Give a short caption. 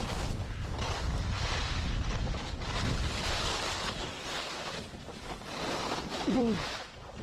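Wind rushing over the microphone and skis hissing and scraping on packed snow during a downhill ski run, the noise swelling and easing with the turns.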